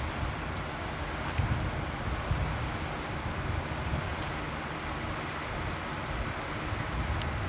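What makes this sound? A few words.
insect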